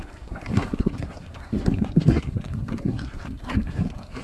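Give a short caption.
Wind noise on the microphone, swelling and fading in gusts, over water washing and trickling along the hull of a small wooden sailboat under way.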